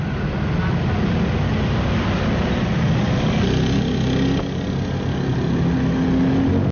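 Small automatic motor scooter's engine running as it rides past and away, with road noise; a slight rise in engine pitch near the end. The sound cuts in and cuts off abruptly.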